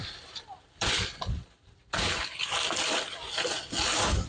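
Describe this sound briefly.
A machete chopping and snapping dry branches in undergrowth, with the crackle and rustle of dry leaves and twigs being broken and trampled. Irregular sharp cracks and rustling come in clusters.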